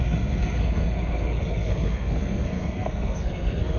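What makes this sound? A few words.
car engine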